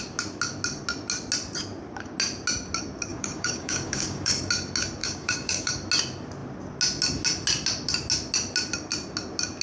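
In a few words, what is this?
spoon and bowl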